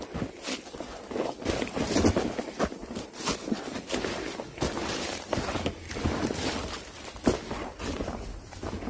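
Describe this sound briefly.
Footsteps crunching and rustling through dry fallen leaves and pine needles on a steep forest slope, with brushing of undergrowth.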